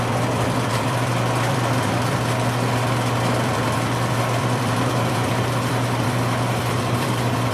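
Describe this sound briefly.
Atlas 618 metal lathe running under power, its carriage feeding along the lead screw on freshly replaced half nuts: a steady motor hum with an even mechanical whir.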